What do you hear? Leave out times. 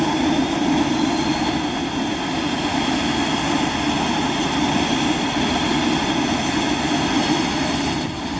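Convair 580's Allison 501 turboprop engines running on the ground: a steady propeller drone under a high, steady turbine whine.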